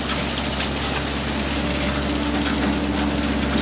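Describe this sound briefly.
Grimme Maxtron self-propelled sugar beet harvester at work, its diesel engine running steadily.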